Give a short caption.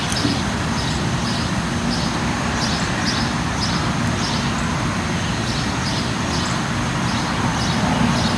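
Pond-side outdoor ambience: a steady low rumble and hiss.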